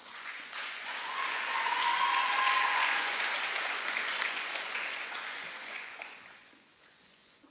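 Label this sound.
crowd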